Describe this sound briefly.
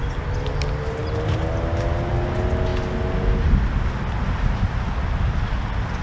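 Steady low rumble of road traffic.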